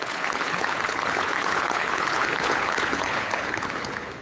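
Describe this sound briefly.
Large seated audience applauding.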